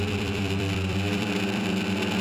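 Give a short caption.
Quadcopter drone's electric motors and propellers buzzing steadily, close to the microphone; the pitch dips and rises again several times as the motors change speed.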